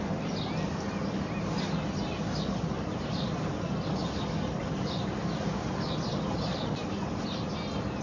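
Many small birds chirping, with short high calls coming two or three times a second over a steady low hum.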